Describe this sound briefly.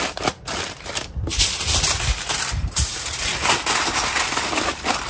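Aluminium foil crinkling and crackling as hands fold and crimp it tightly around a rack of ribs, an irregular rustle.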